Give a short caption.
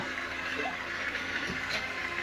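Portable band sawmill running steadily, its engine and band saw making a continuous mechanical drone.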